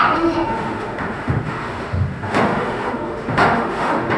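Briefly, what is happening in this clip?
A series of sharp thuds and slaps from knife sparring, with blows landing and feet stamping on the floor, ringing in an echoing hall.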